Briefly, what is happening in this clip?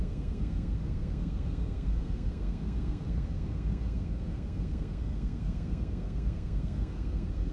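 Jet airliner cabin noise during the descent to land: the engines and the air rushing past the fuselage make a steady, low, unbroken rumble.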